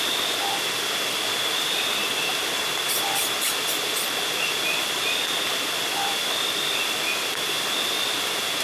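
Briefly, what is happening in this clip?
Night forest ambience: a steady hiss with a continuous high-pitched trill.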